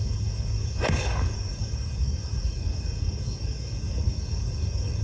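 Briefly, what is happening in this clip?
A golf club striking the ball off the tee.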